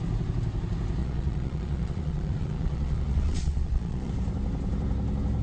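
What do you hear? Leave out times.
Motor vehicle driving on the road.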